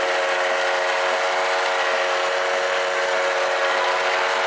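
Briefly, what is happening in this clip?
1997 Kinetic Luna TFR 50cc two-stroke moped engine running under way.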